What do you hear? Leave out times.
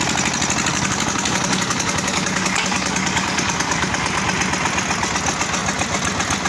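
Stationary single-cylinder diesel engine running steadily under load, belt-driving a concrete mixer and hoist.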